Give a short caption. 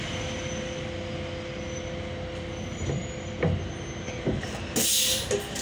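Solaris Urbino 18 III articulated bus heard from inside the cabin.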